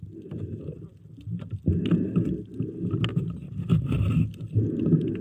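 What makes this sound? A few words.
underwater water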